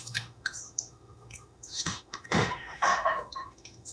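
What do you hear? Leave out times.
Noodles being slurped and chewed close to the microphone: irregular short slurps and chewing sounds.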